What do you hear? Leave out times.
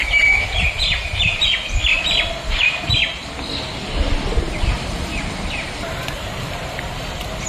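A bird calling: one long steady whistled note.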